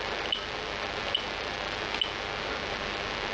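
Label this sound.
cordless phone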